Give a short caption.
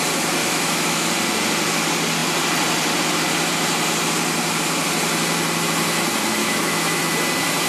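Plastic reprocessing extrusion line running in a factory: a steady machine drone with a constant low hum and a thin high whine.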